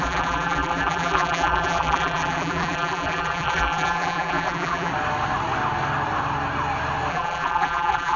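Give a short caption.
Several emergency-vehicle sirens wailing at once, their pitches sweeping up and down over each other, above a steady rumble of road traffic.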